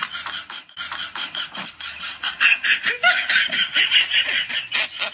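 Small white Spitz-type dog panting rapidly with short whining grumbles, louder about halfway through.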